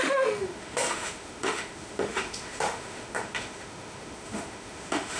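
A short voice near the start, then a string of sharp, irregular clicks about every half second to second over quiet room tone.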